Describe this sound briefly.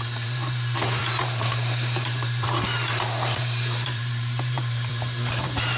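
Automatic screw feeding and driving system at work.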